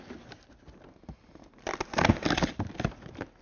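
Cardboard box being handled and opened: scuffing of the cardboard, then a burst of rustling and tearing of flaps and packing tape about one and a half seconds in, and a single sharp knock near the end.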